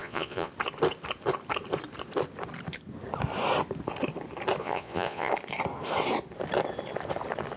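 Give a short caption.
Close-miked chewing of a mouthful of spicy kimchi pasta: a dense, irregular stream of small mouth clicks and smacks.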